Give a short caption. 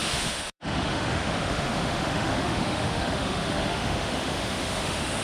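Steady rushing roar of a waterfall and whitewater pouring over mossy rocks and logs.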